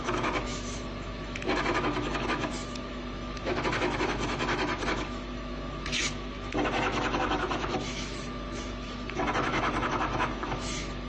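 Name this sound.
scratch-off ticket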